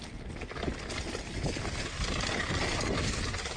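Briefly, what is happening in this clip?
Mountain bike descending a dirt singletrack, heard from a camera mounted on the bike or rider: steady wind rush buffeting the microphone over the noise of knobby tyres rolling through dirt and dry fallen leaves.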